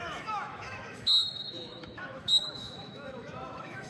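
Wrestling referee's whistle blown twice, two shrill steady blasts about a second apart, each cut off after under a second, over crowd chatter in an arena.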